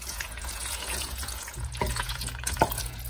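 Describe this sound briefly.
Wooden spatula stirring chicken pieces through thick, wet masala in a stainless steel pot: faint wet squelching and scraping, with a few light knocks against the pot.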